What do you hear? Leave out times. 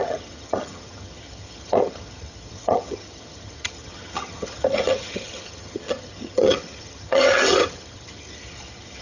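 Large kitchen knife cutting a block of soft white cheese on a wooden cutting board: a handful of sharp, irregularly spaced knocks as the blade hits the board.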